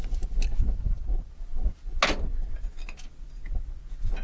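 Wind buffeting the microphone as a steady low rumble, with scattered knocks and clinks of hand tools and metal parts on the tractor; one sharper clink about two seconds in.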